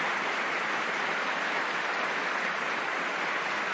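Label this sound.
audience applause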